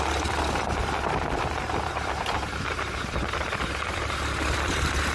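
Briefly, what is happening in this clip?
Small motorcycle engine running steadily under way, mixed with wind and road noise on a gravel road.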